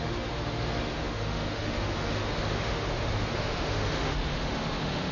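Steady rushing noise of wind and water around a moving sailboat, with a faint low hum underneath.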